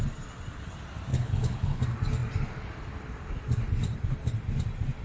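South Western Railway Class 450 Desiro electric multiple unit passing close by: a steady low rumble with repeated sharp clicks from its wheels over the rail joints, about three a second in the second half.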